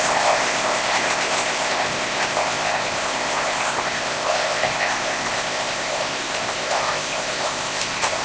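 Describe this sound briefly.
Heavy downpour falling on a flat roof and paving: a dense, steady hiss of raindrops splashing into standing water.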